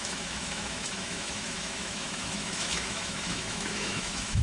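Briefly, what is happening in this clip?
Pork intestine frying in hot oil, a steady sizzle.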